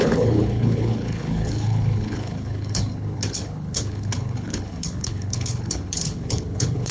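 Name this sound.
spinning top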